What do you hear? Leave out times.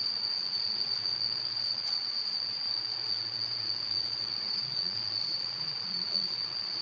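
Steady high-pitched trilling of insects such as crickets or cicadas, unbroken throughout, over a low steady hum.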